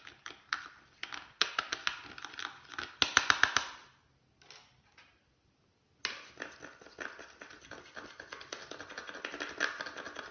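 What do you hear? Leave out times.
Pressed eyeshadow and glitter being scraped and picked out of a plastic makeup palette with a pointed tool: rapid dry scratching and clicking strokes in bursts, with short pauses between them.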